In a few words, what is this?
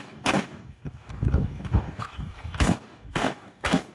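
gunshot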